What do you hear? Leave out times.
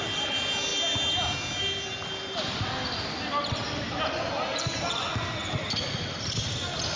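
A basketball being dribbled on a hardwood gym floor during a game: repeated short bounces over the running play, with players' voices calling out.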